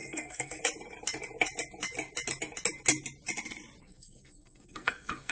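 A spoon clinking against the inside of a drinking glass while stirring dyed water: a quick, uneven run of light ticks that dies away about three and a half seconds in and starts again near the end.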